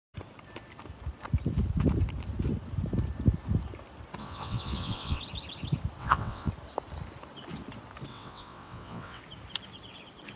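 Irregular low thuds of footsteps on a wooden deck, mixed with knocks from handling the phone, loudest in the first few seconds. About halfway through, a short high rapid trill.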